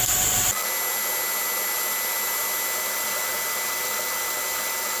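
TIG welding arc on thin-wall stainless steel pipe: a steady hiss. Under a second in it drops abruptly to a quieter, even hiss with a few faint high whines.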